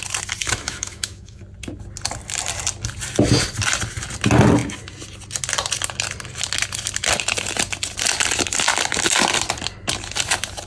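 A foil-wrapped Select AFL Footy Stars trading-card pack being torn open and its wrapper crinkled in the hands, with irregular rips and rustles, the loudest about halfway through. Near the end the cards inside are handled and leafed through.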